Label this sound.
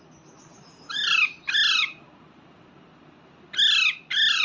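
parakeet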